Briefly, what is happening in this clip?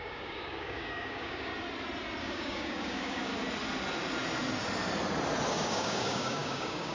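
Ryanair Boeing 737 jet engines at high thrust on the runway, a deep rumble slowly fading as the jet rolls away. After a sudden cut, an Airbus A320-family airliner comes in on final approach.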